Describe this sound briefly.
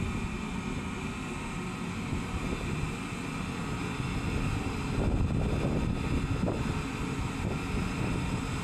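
Steady mechanical drone of a running tire pyrolysis plant, its motors, fans and pumps, with a few constant tones through it and a few louder swells.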